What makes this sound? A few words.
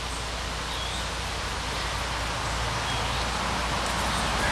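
outdoor ambience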